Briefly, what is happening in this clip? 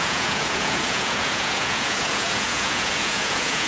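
Steady rain falling on an umbrella held just overhead, a continuous even hiss, mixed with the swish of car tyres on the wet road.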